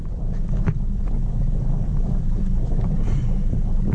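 Steady wind rumble on the microphone and water noise aboard a small aluminum fishing boat under way, with a few light knocks about half a second in and near the end.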